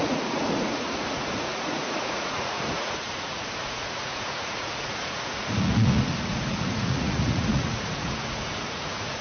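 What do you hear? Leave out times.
Steady heavy rain with thunder.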